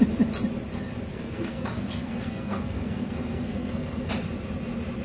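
Steady low drone of a ship's engine and machinery running while the ship is under way in heavy seas, with a few sharp clicks scattered through.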